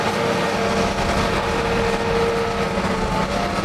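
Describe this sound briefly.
Diesel engines of crawler excavators and a loaded dump truck running under working load, with a steady whine over the engine noise and occasional knocks.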